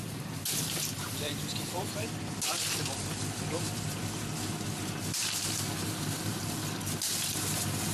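A steady low engine hum, with faint voices and a few short bursts of hiss.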